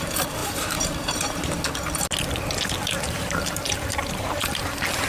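Several people eating fried noodles with chopsticks: scattered wet chewing and slurping with irregular light clicks of chopsticks against plates.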